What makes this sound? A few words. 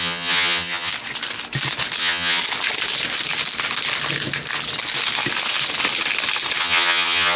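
plastic wrapper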